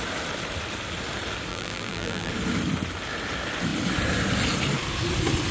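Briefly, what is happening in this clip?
Steady rain falling.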